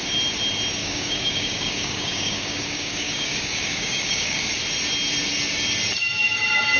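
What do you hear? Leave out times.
Steady workshop machinery noise on a trailer factory floor.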